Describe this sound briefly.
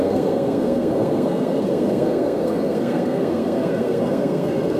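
Jet airliner's engines at takeoff power, heard from inside the cabin during the takeoff roll and climb-out: a loud, steady rushing noise with a faint high whine over it.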